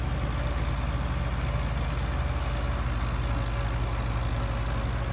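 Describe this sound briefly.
Belarus 510 tractor's four-cylinder diesel engine running steadily under load, driving a PTO wheat straw chopper. The chopper's rotor and blown straw add a steady rushing noise over the engine's drone.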